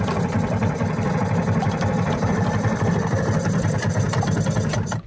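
Small outboard motor on an inflatable dinghy running steadily at low speed, then cut off abruptly about five seconds in so the dinghy can coast up to the anchored yacht.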